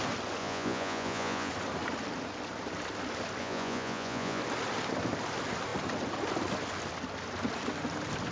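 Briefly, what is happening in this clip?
Shallow stream water rushing over rocks.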